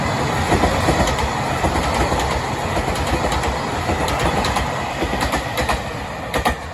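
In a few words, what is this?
train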